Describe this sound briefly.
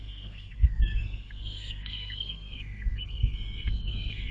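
Common kestrel chicks begging for food with rapid, high chirping calls almost without pause, as the female feeds them a mouse. A few low thumps come through.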